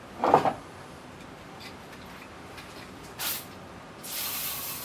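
Aerosol spray lubricant being sprayed from a can: a brief hiss about three and a half seconds in, then a longer hiss of about a second near the end. A short, louder sound comes just after the start.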